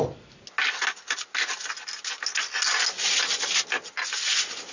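A plastic bag crinkles as it is pulled off a glued-up block of hardwood strips, mixed with sharp clicks and light knocks as the bar clamps and wood pieces are handled on the bench.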